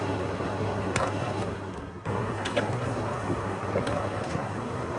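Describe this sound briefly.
Steady outdoor wind and water noise with a low hum beneath it and a few faint clicks.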